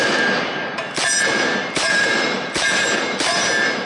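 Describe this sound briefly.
Six shots from a Smith & Wesson 629 5-inch .44 Magnum revolver. The first comes alone.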